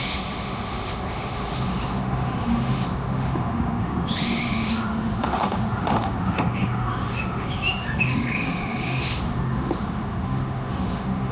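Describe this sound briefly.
Birds calling.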